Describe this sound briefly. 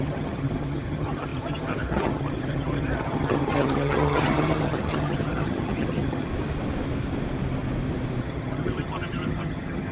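A 2005 Suzuki GSX-R1000's inline-four with a full Yoshimura exhaust system, running under way on the road. Its pitch climbs and drops back several times as the throttle is worked.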